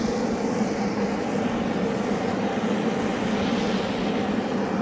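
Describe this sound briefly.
A steady hum of several even tones.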